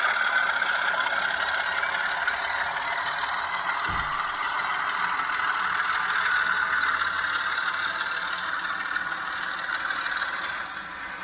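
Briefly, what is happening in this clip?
A Digitrains sound chip in a model Class 25 diesel locomotive plays a diesel engine running steadily through the model's small speaker as the locomotive moves along the track.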